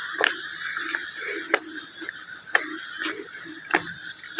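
Footsteps through grass with soft irregular rustles, sharp clicks about once a second, and a steady high insect drone behind.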